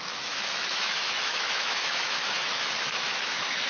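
Audience applause, steady throughout, following the end of a point in the talk.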